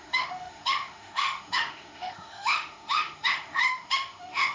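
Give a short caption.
Cavalier King Charles spaniel puppy barking and yipping at an electric shaver: short high yaps, many in a row, often two or three in quick succession, with a few brief pauses.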